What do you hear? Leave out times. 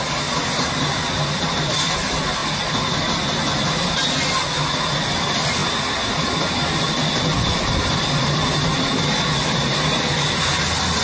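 Sawmill band saw running and cutting through a timber plank, a steady high hiss from the blade in the wood. A few sharp knocks stand out over it.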